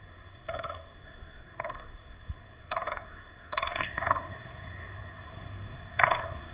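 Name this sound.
animal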